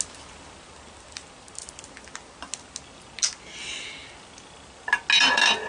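King crab leg shell being cracked and pulled apart by hand: scattered small clicks and a sharper snap about halfway through, then a louder run of cracking and clatter near the end.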